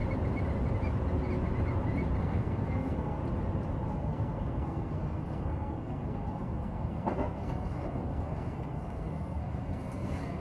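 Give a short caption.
Seibu Shinjuku Line electric commuter train running along the track, heard from inside the front car behind the cab.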